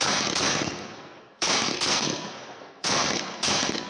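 ATA Bulldog semi-automatic bullpup 12-gauge shotgun firing five shots: a quick pair, a single about a second later, then another quick pair. Each shot echoes off before the next.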